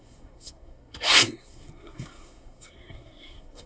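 A cardboard trading-card box handled and slid on a mat: one brief rubbing scrape about a second in, with a few faint light clicks.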